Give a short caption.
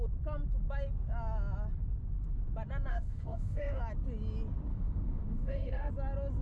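Inside a moving car on a dirt road: a steady low rumble of engine and tyres.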